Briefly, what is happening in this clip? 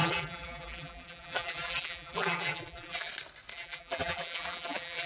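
Plastic shrink-wrap being cut and peeled off a metal steelbook case: crinkling and tearing in several short bursts.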